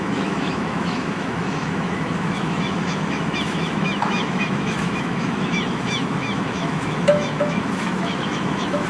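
Outdoor ambience: small birds chirping in quick repeated short notes over a low steady background rumble, with a few brief honks in the second half.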